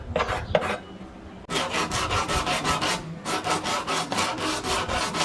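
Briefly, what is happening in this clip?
Angle grinder grinding a steel karambit blade.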